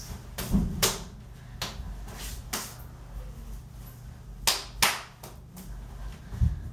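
Hands clapping and slapping together in a two-person clapping handshake routine: a string of about eight sharp claps at uneven spacing, with a few dull low thuds among them.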